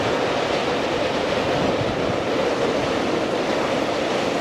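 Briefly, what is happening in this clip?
A long freight train's wagons rolling past on the rails, a loud, steady rolling noise of wheels on track that holds evenly as the string of wagons goes by.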